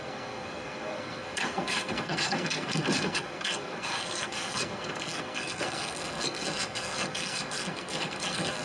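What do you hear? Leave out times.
Ratchet wrench loosening one of the 10 mm bolts on a 2005 Ford F-150's door window regulator rail, with metal rubbing against the steel door.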